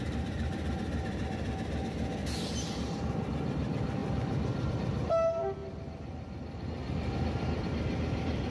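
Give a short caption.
Diesel locomotive running at idle with a steady, throbbing engine note.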